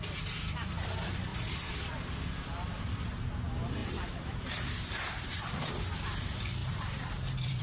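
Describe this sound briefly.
Background chatter over a steady low rumble of road traffic, with scattered clinks of spoons, jars and glasses and a few bursts of hiss.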